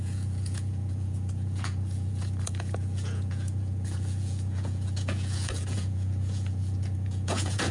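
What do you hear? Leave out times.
Cardboard scrapbook pages being handled and unfolded, with a few sharp taps and clicks.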